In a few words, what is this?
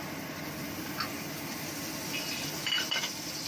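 cooking utensil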